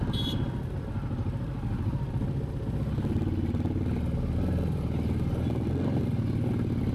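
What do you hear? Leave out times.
Motorcycle engine running while the bike is ridden.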